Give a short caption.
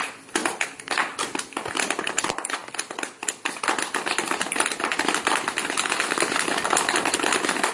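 Scattered sharp clicks and light taps over a faint steady hum, with no playing.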